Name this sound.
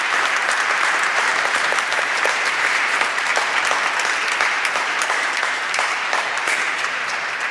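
applause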